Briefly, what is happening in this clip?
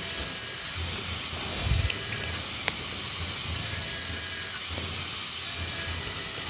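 Hand-held angle grinder running against the rim of a plastic paint bucket, cutting small slots into it.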